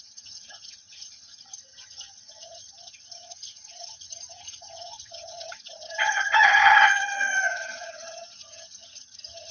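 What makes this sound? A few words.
rooster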